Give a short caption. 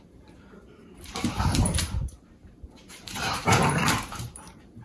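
Two dogs play-wrestling and vocalizing.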